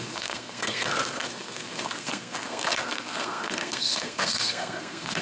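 Clear plastic bags holding coiled wires crinkle and rustle as they are handled and shuffled, with a run of irregular crackles.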